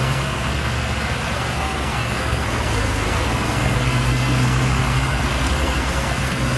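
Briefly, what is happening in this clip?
Heavy diesel engine of earthmoving machinery running steadily under load.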